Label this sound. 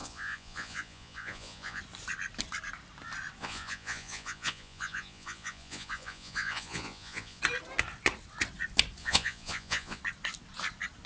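duck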